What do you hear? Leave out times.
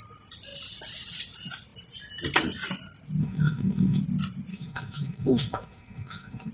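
A high, rapidly pulsing insect chirp, such as a cricket, goes on steadily.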